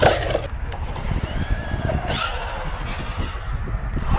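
Electric RC truggy running over grass and concrete, its motor whining faintly in short bursts, with a sharp knock about a quarter second in. Near the end a loud slam as the car comes down hard from a high jump, the landing that breaks it.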